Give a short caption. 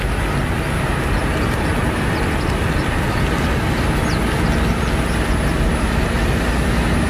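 A car driving at speed on a paved road, with steady road and tyre noise and a low hum underneath.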